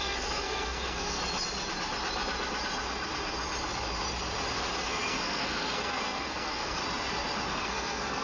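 Norfolk Southern double-stack container train passing, its freight cars rolling over the rails with a steady, loud rumble and rattle of wheels on track.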